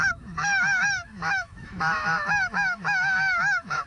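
Snow goose call blown hard by mouth: a rapid run of short, high, wavering yelps, about three or four a second, imitating snow geese to draw in a flock.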